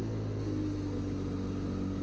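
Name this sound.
ATV engine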